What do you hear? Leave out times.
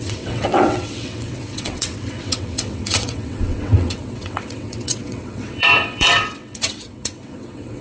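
Kitchen clatter: scattered knocks and clinks of dishes and utensils.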